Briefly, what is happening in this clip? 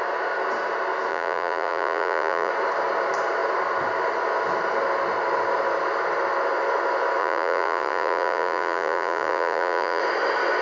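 Gauge 1 model train rolling along the track.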